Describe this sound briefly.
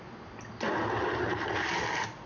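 Hand-held immersion blender churning soaked dried red chiles, onion and garlic in water into a chile puree.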